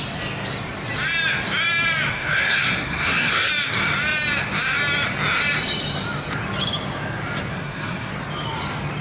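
A bird calling: a quick series of about eight loud calls, close to two a second, from about half a second in to about five and a half seconds in, with fainter calls on either side. A steady low hum runs underneath.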